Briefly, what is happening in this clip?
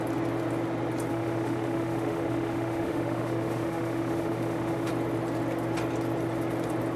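A steady low hum with two constant tones, with a few faint clicks and scrapes of a spoon against a skillet and a pot as shrimp is scraped into pasta in cream sauce and stirred.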